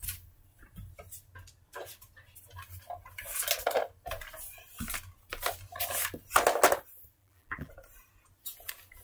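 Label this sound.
toy handling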